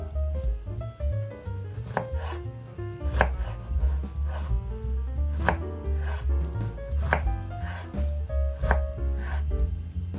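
Chef's knife cutting through fresh zucchini slices on a wooden cutting board. A sharp knock of the blade on the board comes about once a second, around eight cuts.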